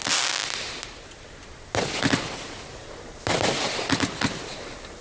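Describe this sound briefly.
Fireworks exploding.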